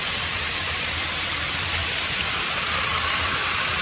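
HO scale model freight cars rolling along the track: a steady rushing rumble of small wheels on rail with a low hum underneath. It grows a little louder in the second half as the Canadian National diesel locomotive draws near.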